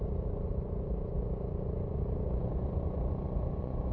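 BSA Gold Star 650's Rotax-derived 652 cc single-cylinder engine running at a steady motorway cruise, heard on board, its firing strokes keeping an even beat at constant pitch.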